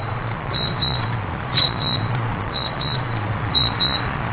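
DJI Mavic Pro remote controller beeping in pairs of short high beeps about once a second, its alert while the drone flies an automatic return-to-home. A low steady hum runs underneath, and a single sharp click comes about two seconds in.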